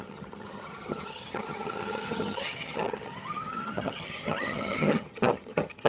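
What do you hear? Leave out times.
Losi LMT radio-controlled monster trucks racing on dirt.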